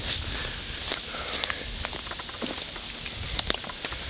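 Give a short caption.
Footsteps through dry leaf litter on a forest floor: a steady rustle with scattered small snaps and clicks.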